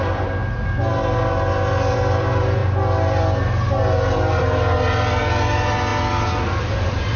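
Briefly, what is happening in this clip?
BNSF diesel freight locomotive sounding its air horn for the grade crossing: several blasts of a chord of notes, the last one held, over the steady low rumble of the engines.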